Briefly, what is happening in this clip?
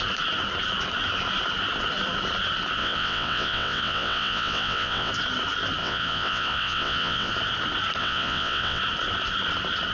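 A dense chorus of frogs calling after rain, a steady unbroken wall of calls in two pitch bands, one higher than the other.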